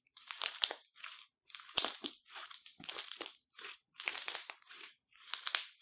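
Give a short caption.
Bead-filled crunchy slime being squeezed and kneaded by hand, giving an irregular string of short crunches and crackles.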